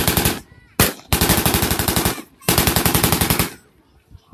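Machine gun firing blanks in rapid bursts, about ten shots a second: a burst ends about half a second in, a single shot follows, then two bursts of about a second each.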